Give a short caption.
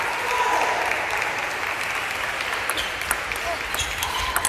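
Table tennis rally in a doubles match: the ball clicks off bats and bounces on the table.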